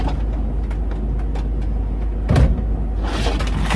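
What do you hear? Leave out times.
Kitchen handling of pots and utensils.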